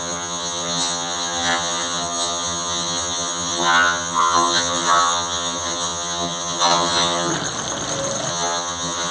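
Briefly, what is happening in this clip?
Shrimp and bell peppers sizzling in a large metal pan over charcoal while a wooden spoon stirs them, scraping against the pan, with a few sharp knocks of the spoon on the pan's rim.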